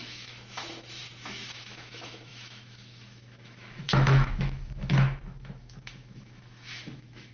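Whiteboard duster rubbing across a whiteboard in light, repeated strokes, erasing writing. About halfway through come two loud, short noises roughly a second apart.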